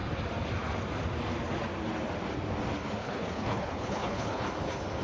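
Boeing 737 airliner's twin jet engines running steadily as it flies low on landing approach, gear down.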